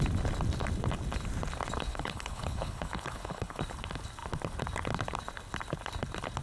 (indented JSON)
{
  "title": "Popcorn hail on Trawden Rec - Popcorn hail",
  "date": "2021-05-16 15:29:00",
  "latitude": "53.85",
  "longitude": "-2.13",
  "altitude": "216",
  "timezone": "Europe/London"
}